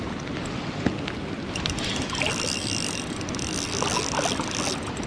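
Water sloshing and trickling, with a single sharp click about a second in.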